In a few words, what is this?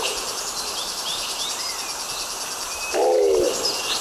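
pigeon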